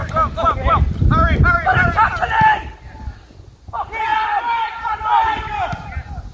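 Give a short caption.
Footballers shouting and calling to each other across the pitch in several bursts, over low wind rumble on the microphone.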